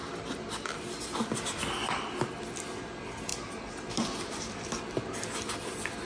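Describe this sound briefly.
Hands handling an AirPods Pro box, its charging case and a phone on a countertop: faint rubbing of cardboard and plastic with a scatter of sharp clicks and taps.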